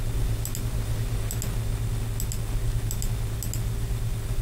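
Computer mouse button clicking about seven times, each click a quick double tick of press and release, over a steady low electrical hum.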